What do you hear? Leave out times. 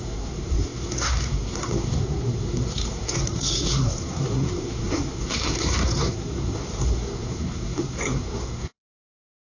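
Someone biting into and chewing a crispy breadcrumb-coated chicken donut.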